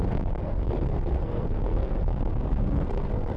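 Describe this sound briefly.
Steady, loud wind buffeting the microphone over the rumble of a vehicle moving along a road.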